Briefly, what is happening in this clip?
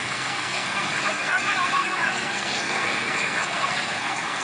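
Dump truck's diesel engine running steadily while its hydraulic tipper bed rises and begins tipping a load of soil, with a small bulldozer running nearby.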